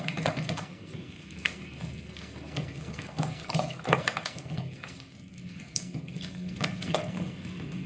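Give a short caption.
A hand mixing thick maida-and-curd batter in a steel bowl: irregular wet squelches and slaps with many short clicks, over a steady low hum.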